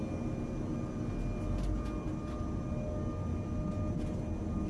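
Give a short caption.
Metro train running on rails, a steady rumble with a held humming whine, growing gradually louder.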